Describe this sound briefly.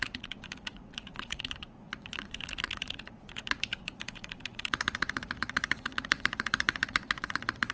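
Rapid typing on a D60 Lite polycarbonate 60% gasket-mount keyboard with GMK keycaps, many fast key clacks running together. The sound changes from section to section as the board is heard with different switches: Glorious Panda tactiles, Boba U4s and 8008 Inks.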